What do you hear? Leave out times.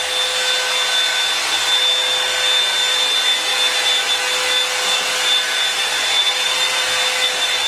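Revlon One-Step blow dryer brush running continuously: a loud, even rush of hot air with a steady high whine.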